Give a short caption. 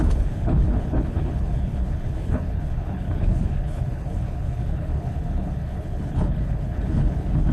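Passenger train running along the track, heard from inside the carriage: a steady low rumble of wheels on rails, with a few sharp knocks now and then.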